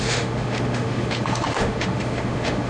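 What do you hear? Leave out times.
Close-miked eating.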